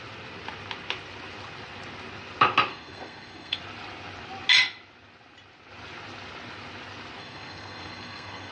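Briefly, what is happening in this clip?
Chicken and potato curry sizzling and simmering in a wide pan, with a spoon knocking and scraping against the pan now and then as the masala is stirred in.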